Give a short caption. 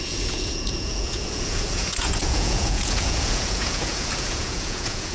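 Night jungle ambience: a steady high insect drone, with crackling rustles of dry leaf litter as someone crawls through it.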